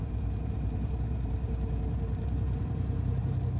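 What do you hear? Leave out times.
Cummins ISX 11.9-litre six-cylinder diesel of a 2014 MCI D4500CT coach running with a steady low drone.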